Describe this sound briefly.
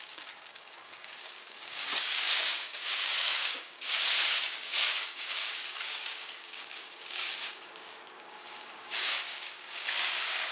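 Plastic bags and plastic sheeting crinkling and rustling in irregular bursts as raw pig offal is lifted out and spread out on the sheet.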